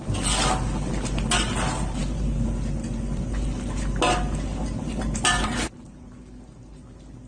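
A metal spatula stirs and scrapes through chicken in bubbling gravy in a metal wok, with sharp clinks of metal on metal about half a second, one and a half, four and five and a half seconds in. The stirring stops suddenly about six seconds in.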